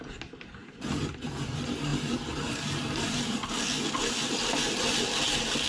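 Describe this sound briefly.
Hand-cranked cast-iron apple peeler-corer-slicer being turned: the threaded shaft drives the apple past the peeling blade and the coring and slicing blade, shaving off the peel and cutting the flesh into a spiral.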